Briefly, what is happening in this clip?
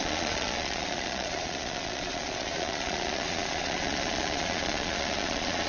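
Honda J-series 3.5 V6 of an Odyssey minivan running under the open hood.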